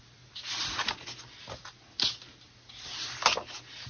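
Pages of an album photobook being handled and turned: a few soft, short paper rustles.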